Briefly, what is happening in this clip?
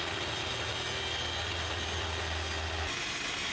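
A few light clicks and knocks as the track saw and its guide rail are set on the slab.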